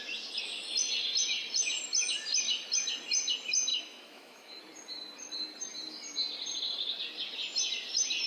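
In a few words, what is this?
birds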